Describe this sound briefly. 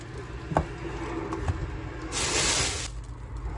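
Rustling, crinkling handling noises and a few light clicks as ingredients are piled into a large stainless steel pot and stirred with chopsticks.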